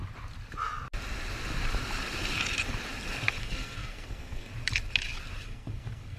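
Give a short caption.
Rushing floodwater around an inflatable kayak running small rapids, with a steady low rumble of wind and water on the microphone. Several loud splashes of water hit the boat.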